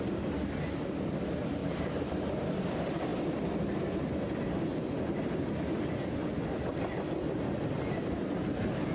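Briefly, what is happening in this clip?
A long mixed freight train of covered hoppers, tank cars and containers rolling steadily past, its wheels clattering over the rails, with brief high squeals from the wheels now and then.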